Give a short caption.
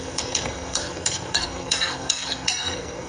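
Metal spoon scraping and tapping against a bowl.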